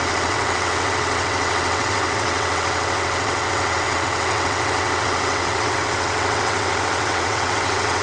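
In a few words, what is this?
diesel engine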